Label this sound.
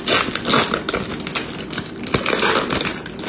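card pack wrapper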